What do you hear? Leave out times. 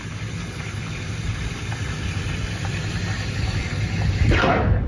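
The steam wand of a Ferratti Ferro FCM-3243 Le Gazzio Doppio two-group espresso machine steaming milk in a stainless pitcher.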